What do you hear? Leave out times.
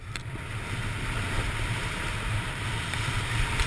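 Wind buffeting a helmet-mounted camera's microphone as a telemark skier descends, with the steady hiss of skis sliding and turning through snow, rising and falling through the run.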